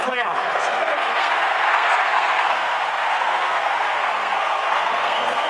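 Stadium crowd cheering and clapping as a goal is confirmed after an umpire review. The noise swells over the first couple of seconds and then holds.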